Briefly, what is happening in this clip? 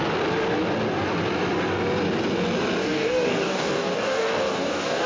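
A field of IMCA Modified dirt-track race cars with V8 engines running at racing speed around the oval.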